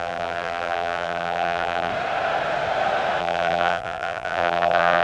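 Football stadium crowd noise, a steady murmur that swells louder about four and a half seconds in as an attack builds toward the goal.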